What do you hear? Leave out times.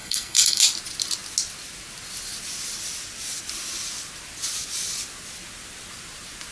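Sharp metallic clicks and snaps from velvet skirt hangers' spring-loaded metal clips and wire hooks being handled, one at a time with a few quick runs of two or three.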